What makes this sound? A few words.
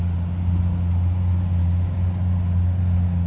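combine harvester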